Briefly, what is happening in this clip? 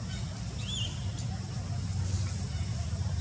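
Outdoor forest ambience.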